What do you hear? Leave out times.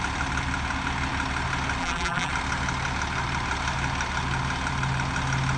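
Heavy diesel engine of construction machinery running steadily.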